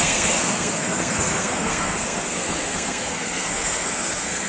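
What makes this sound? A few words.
ocean waves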